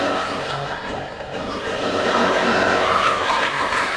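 Studio audience laughing steadily at a comedy bit.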